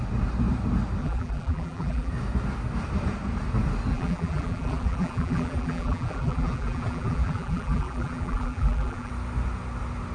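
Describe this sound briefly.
PATCO Speedline rapid-transit car moving through an underground station, heard from inside the front car.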